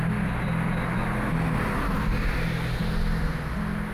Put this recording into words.
At the roadside, Traffic Sound, Small village